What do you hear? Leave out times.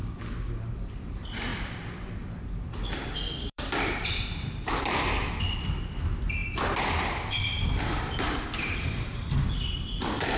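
Squash rally.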